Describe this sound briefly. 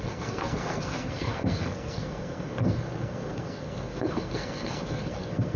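Kitchen knife slicing raw chicken thigh on a wooden cutting board: scraping strokes as the blade draws through skin and meat, with irregular knocks of the blade against the board.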